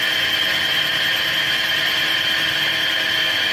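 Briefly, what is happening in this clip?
Mazak CNC lathe turning a crankshaft: a steady machining whine of spindle and cut, holding several fixed pitches over a hiss.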